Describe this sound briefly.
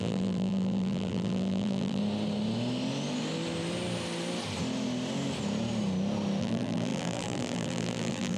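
Light super stock pulling tractor's turbocharged diesel engine held at steady high revs.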